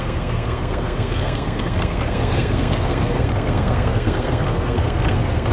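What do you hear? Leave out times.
LEGO model trains running on plastic track.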